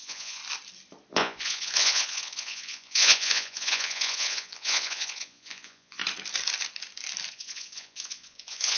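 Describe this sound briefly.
Clear plastic packaging bags crinkling and rustling in irregular bursts, with short pauses, as hands handle and unwrap accessories.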